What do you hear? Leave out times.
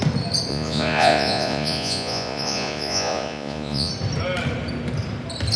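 Basketball dribbled on a hardwood court during live play, with players' shouts and calls echoing around a large gym.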